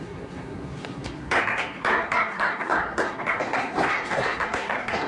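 Audience applauding, starting suddenly about one and a half seconds in over a steady low room hum.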